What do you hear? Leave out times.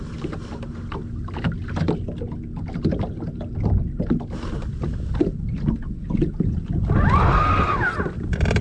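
Handling noise on a small fishing boat: scattered knocks and taps over water lapping at the hull.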